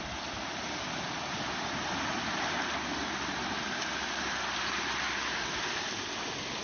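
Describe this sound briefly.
Water rushing and splashing as a Ford Ranger PX2 ute drives through a shallow flowing river and out onto the bank, with the vehicle's engine running underneath.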